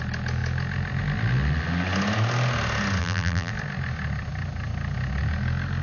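Car engine idling with the bonnet open, revved once about one and a half seconds in: the pitch rises, then falls back to idle, with a hissing rush at the peak of the rev.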